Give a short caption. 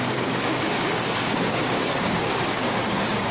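A steady, even hiss that holds at one level throughout, with no distinct events.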